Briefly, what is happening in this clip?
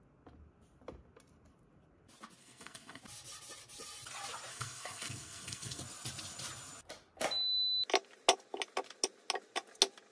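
Light knocks and clicks from handling an electric cooker's non-stick inner pot.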